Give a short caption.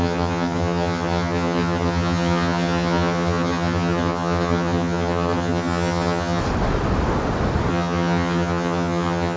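Steady roar of gale-force wind and rough surf breaking against a rock breakwall, with a few louder surges as waves hit.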